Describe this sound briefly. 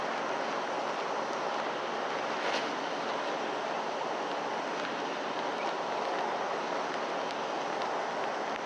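Steady noisy rumble of a truck-stop diesel fuel island, with a few sharp clicks.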